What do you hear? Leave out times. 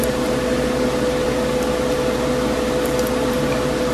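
Steady machine hum with a constant mid-pitched tone.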